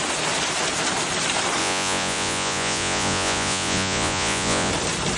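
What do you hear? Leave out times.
Hail falling thickly on a car and the ground around it: a dense, steady patter.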